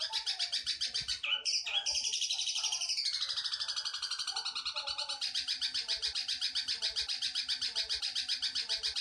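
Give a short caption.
Oriental dollarbird (tengkek buto) calling in a fast, harsh rapid-fire chatter.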